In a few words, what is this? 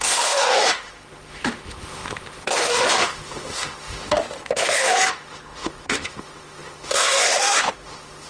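snow shovel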